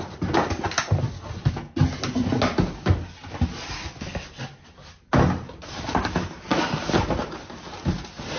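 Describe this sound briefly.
Cardboard delivery boxes being unpacked: packing paper and cardboard flaps rustling and crinkling, with knocks and thunks as shoe boxes are lifted out and set down on a countertop.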